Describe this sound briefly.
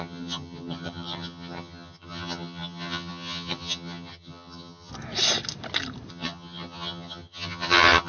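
Close-miked eating of fried chicken wings and fries: bites, chewing and wet mouth sounds, with louder crunchy bites now and then.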